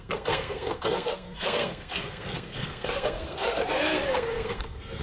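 Traxxas Sledge 1/8-scale RC monster truck being driven: short bursts of throttle in the first half, then the brushless electric motor's whine wavering up and down in pitch from about three seconds in.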